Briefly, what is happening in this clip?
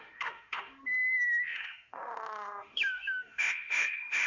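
Myna singing: a quick, varied run of whistles, clicks and a harsh, grating note.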